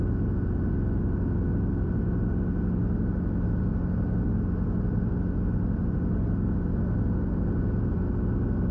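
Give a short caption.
Robinson R22 helicopter's four-cylinder Lycoming piston engine and rotor running with a steady, unchanging drone.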